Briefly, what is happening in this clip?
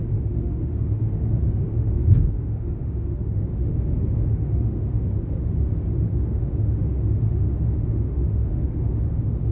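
Steady low rumble of a car's road and engine noise heard inside the cabin while driving on a snow-covered highway.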